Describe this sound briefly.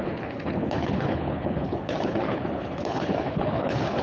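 Fireworks and firecrackers going off all over the city: a continuous dense crackle of many overlapping bangs, some sharper and nearer than others.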